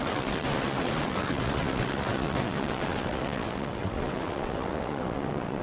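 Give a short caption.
Breaking surf and foaming whitewater rushing around a camera at the waterline, a loud steady wash with some wind buffeting the microphone.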